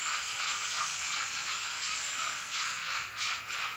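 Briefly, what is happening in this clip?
N gauge model trains running on the layout's track: a steady rattle of small wheels and motors, with a dense stream of quick clicks as the wheels pass over rail joints and points.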